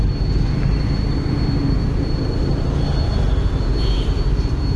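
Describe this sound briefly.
Motorcycle on the move, heard from the rider's seat: a steady low rumble of engine and road noise with wind on the microphone. A thin, steady high-pitched whine runs through it.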